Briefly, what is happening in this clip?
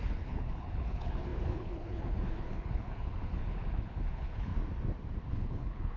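Heavy wind rush on the microphone of a road bike riding at about 35–39 km/h, with road traffic alongside.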